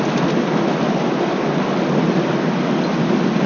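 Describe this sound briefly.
Rushing mountain stream, white water pouring over rocks and small cascades, as a loud, steady roar of water.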